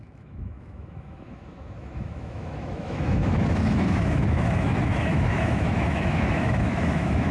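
LNER Class 801 Azuma electric train running through the station at speed: a rushing rumble of wheels on rail and air that swells as it approaches about two and a half seconds in, then holds steady while the coaches pass. Near the end, sudden louder wind buffets the microphone.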